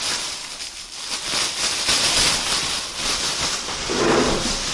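Thin plastic bag rustling and crinkling as it is handled and opened, with a short hum-like sound about three and a half seconds in.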